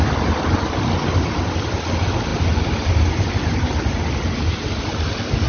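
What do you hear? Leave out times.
Outdoor street ambience with a steady low rumble.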